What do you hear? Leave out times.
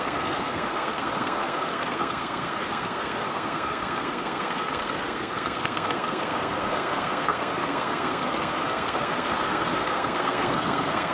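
Steady hiss with a faint, constant high whine running under it.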